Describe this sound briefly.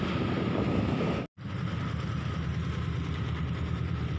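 Motorcycle engine running while riding along a road, mixed with wind and road noise on the microphone.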